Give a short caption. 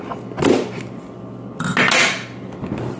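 Cardboard toy box with a clear plastic window being handled and opened by hand: scattered knocks, scrapes and crinkles of the packaging at irregular intervals, with quiet gaps between.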